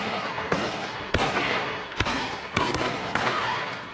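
Handgun shots in a film gunfight: about six sharp shots, one every half second to second, each echoing in a large room.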